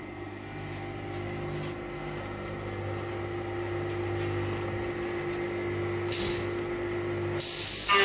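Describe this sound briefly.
Pallet cutting saw machine running with a steady motor hum, with two brief high hisses.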